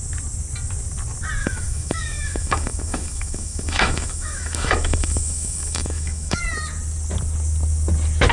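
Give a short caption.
Footsteps and knocks from handling a small handheld microphone over a steady high buzz of insects, with several bursts of short, descending bird chirps.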